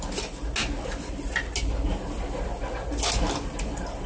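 Light metallic clicks and a brief rattle from handling a metal hurricane lantern as a candle holder is twisted into its base: one sharp click about a second in, a couple of small ticks, and a short rattle near three seconds, over a faint low hum.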